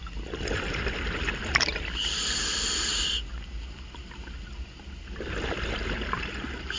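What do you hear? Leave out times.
Scuba diver breathing through a regulator underwater.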